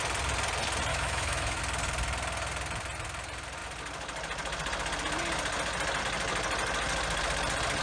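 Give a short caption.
Ford farm tractor's engine running steadily while its front loader lifts and sets a log.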